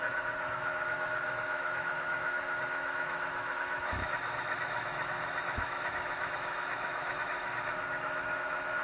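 Metal lathe running at steady speed with a steady gear whine, spinning a motorcycle fork tube while a Scotch-Brite pad is pressed against it to polish the seal-wear spots off the tube. Two light knocks come about halfway through.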